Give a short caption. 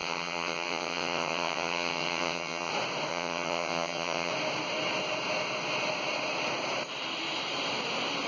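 Steady rushing noise of machinery running.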